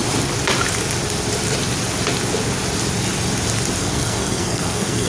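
Sliced onions and green chillies sizzling steadily in hot oil in a kadai, with a few faint crackles; the onions have fried to golden brown.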